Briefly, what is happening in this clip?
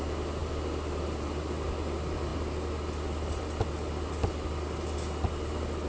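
Steady low mechanical hum.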